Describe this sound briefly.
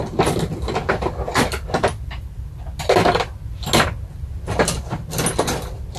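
Hand tools and plastic clattering as someone rummages through a plastic tool organizer: irregular clicks and knocks, with a few sharper clacks.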